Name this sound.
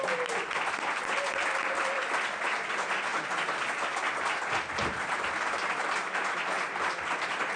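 applause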